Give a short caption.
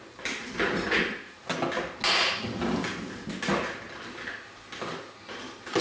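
Irregular knocks and taps on a plastic high-chair tray as babies slap at it and bang a plastic toy on it.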